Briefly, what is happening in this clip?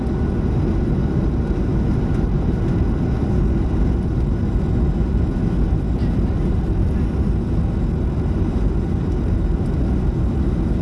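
Cabin noise of a Boeing 737-700 heard from a window seat beside its CFM56 engine: a steady jet rumble and airflow roar during descent. After a sudden break it comes back louder and deeper on final approach.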